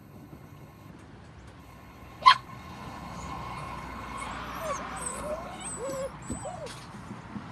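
Eight-week-old standard poodle puppies whimpering and whining in short, scattered high cries, mostly in the second half, over a rising rustle. A single sharp click about two and a half seconds in is the loudest sound.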